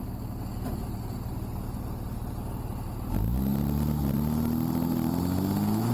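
Dodge Ram dually pickup's engine idling, then revved hard about a third of the way in. The pitch rises and falls for about four seconds before dropping back near the end.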